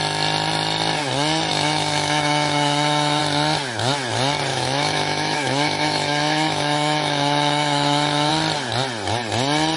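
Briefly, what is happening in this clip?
Stihl MS 661 two-stroke chainsaw at full throttle, ripping lengthwise through a log. Its engine pitch dips briefly and recovers many times as the chain loads up in the cut.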